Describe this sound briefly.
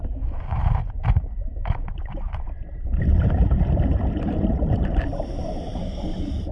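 Scuba diver breathing through a regulator underwater.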